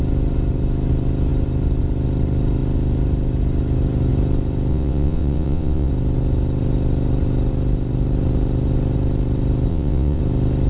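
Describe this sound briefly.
2022 Triumph Street Twin's 900 cc parallel-twin engine running under way.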